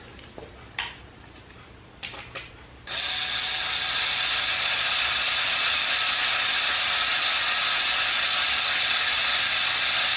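Small cordless electric screwdriver running steadily for about eight seconds as it drives a number 8 machine screw into a wooden board, starting about three seconds in. Before it, a few light clicks from handling the screw and the tool.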